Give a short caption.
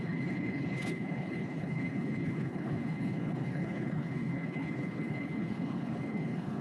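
Steady cabin roar of a Boeing 747-400ER's GE CF6-80C2 turbofans during the climb after takeoff, heard from a window seat over the wing.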